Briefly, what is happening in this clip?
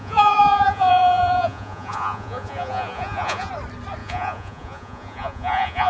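A voice calls out loudly in two long, level notes.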